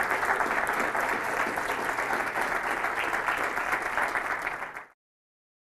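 Audience applauding at the end of a lecture, a dense, even clapping that cuts off abruptly about four and a half seconds in.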